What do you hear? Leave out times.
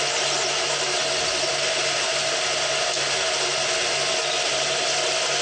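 Desktop 3D printer printing: the steady whir of its cooling fans over the hum and whine of the stepper motors, with a low hum that pulses in a regular rhythm as the print head moves.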